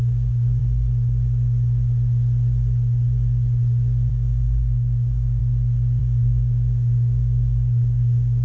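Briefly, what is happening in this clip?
A loud, steady low machine hum that does not change, like a motor or pump running.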